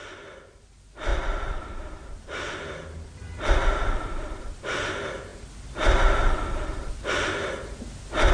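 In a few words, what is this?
breathing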